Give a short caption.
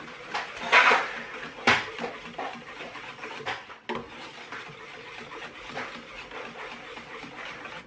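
Wire whisk beating a leche flan custard mixture in a stainless steel bowl, the metal wires clinking and scraping against the bowl.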